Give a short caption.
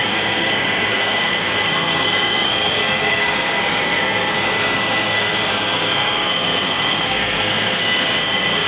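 Helicopter engine and rotor noise heard inside the cabin in flight: a loud, steady drone with a high, steady whine.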